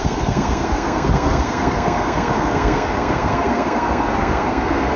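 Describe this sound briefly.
Siemens Charger SC-44 diesel locomotive idling with a steady hum while standing with its train.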